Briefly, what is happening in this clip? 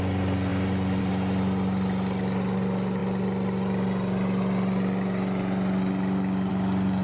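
A Toro Recycler 22-inch lawn mower's single-cylinder four-stroke engine running at a steady speed with its blade spinning, having started on the first pull.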